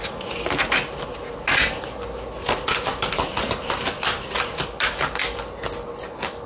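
A run of irregular light clicks and taps, a few a second, from cards being handled, over a faint steady hum.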